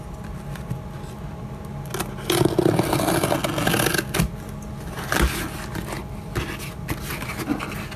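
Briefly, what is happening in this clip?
A utility knife slitting packing tape and cutting plastic bubble wrap, with cardboard box flaps pulled open and bubble wrap crinkling and rustling as it is handled. Irregular tearing and rustling comes and goes, with a few sharp clicks.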